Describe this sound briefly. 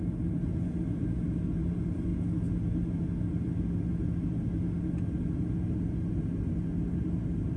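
Steady cabin noise inside a Boeing 737-800 during its descent: the CFM56-7B jet engines and the rush of air over the fuselage, with a steady low hum.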